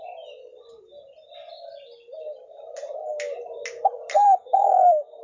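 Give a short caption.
Spotted dove cooing: repeated phrases of three to six short, quick, arched coos, with softer ongoing dove cooing underneath.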